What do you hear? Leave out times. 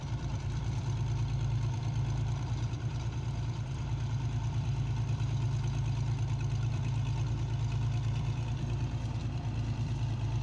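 Heavy diesel engine running steadily at a constant speed, with a strong low hum.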